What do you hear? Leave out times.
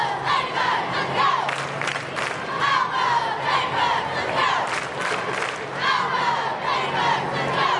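Basketball crowd in an arena cheering and yelling, with many hands clapping throughout.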